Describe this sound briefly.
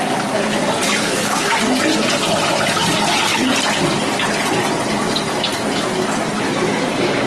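Kitchen tap running into a steel bowl in a stainless steel sink, with splashing as hands rinse and squeeze pieces of monkfish in the stream.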